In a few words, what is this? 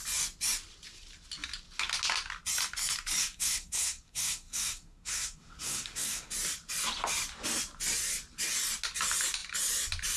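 spray can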